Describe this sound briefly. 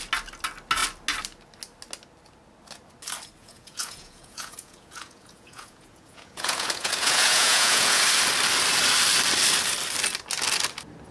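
Crisp caramel popcorn being handled and eaten.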